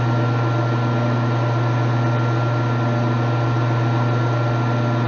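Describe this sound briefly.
Jet 1015 lathe running with its felt buffing wheels spinning: a steady low motor hum with a faint high whine.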